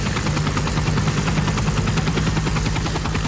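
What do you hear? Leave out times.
A loud, steady mechanical sound: rapid, even pulsing over a low, humming drone.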